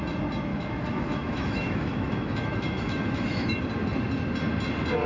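Double-stack container train rolling past on the rails: a steady rumble and rattle of the well cars, with a crossing bell ringing faintly underneath. A train horn starts sounding near the end.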